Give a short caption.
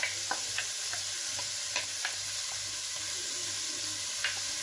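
Diced onion, green pepper and carrot sizzling in oil in a pot while a wooden spoon stirs them, with many short scrapes and clicks against the pot.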